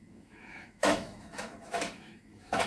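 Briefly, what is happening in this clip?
A metal fork clinking and scraping against a metal roasting tray and a frying pan as stuffed peppers are lifted across; about seven sharp clinks.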